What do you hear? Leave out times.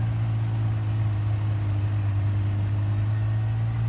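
Off-road vehicle engine running steadily at low cruising speed, a constant low drone.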